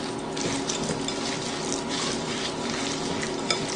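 Hands kneading a wet raw ground-beef mixture with yogurt and egg in a glass bowl: soft, irregular squishing.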